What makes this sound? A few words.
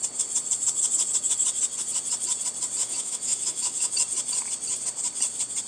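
pepper grinder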